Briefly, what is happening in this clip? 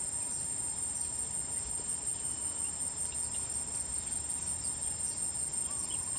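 Steady, high-pitched insect chorus, pulsing rapidly without a break. Birds call over it now and then with short falling whistles and a few brief trills.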